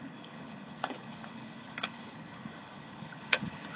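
Three faint, sharp clicks about a second apart over a low, steady outdoor background noise.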